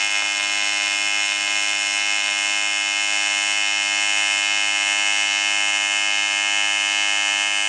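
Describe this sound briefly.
AC TIG welding arc from a Parweld XTM 221Di, set to 100 Hz AC frequency, welding 6 mm aluminium plate: a loud, steady, even-pitched buzz at the AC frequency.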